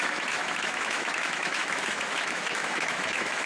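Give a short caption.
Football supporters in a stadium stand applauding: many hands clapping in a dense, steady patter.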